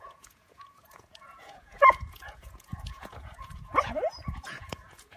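A dog barking twice, sharply, about two and four seconds in, with soft low thuds of movement between the barks.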